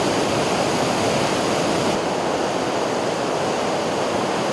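Fast-flowing floodwater rushing past, a steady, even noise.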